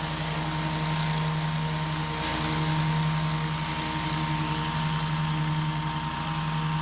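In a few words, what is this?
ride-on mower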